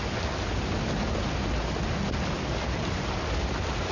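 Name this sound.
rain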